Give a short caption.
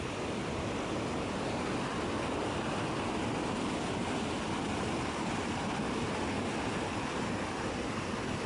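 Steady rushing of flowing water, an even, continuous noise with no breaks.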